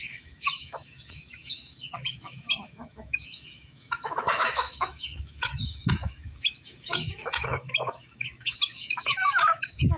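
Chickens clucking while foraging, mixed with many short, high chirps. There is a louder run of calls about four and a half seconds in and another near the end.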